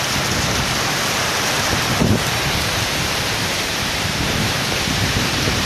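Torrential wind-driven rain pouring onto pavement in a thunderstorm: a loud, steady, dense hiss.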